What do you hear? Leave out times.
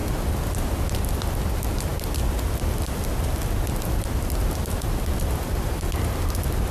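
Wood campfire crackling, with irregular sharp pops, over a low background rumble.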